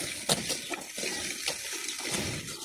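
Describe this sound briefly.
Cows grazing up close: repeated ripping and crunching as they tear off and chew mouthfuls of grass, with a few sharp clicks.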